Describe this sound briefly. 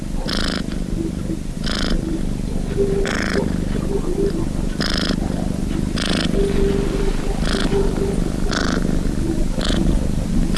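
Kitten purring softly.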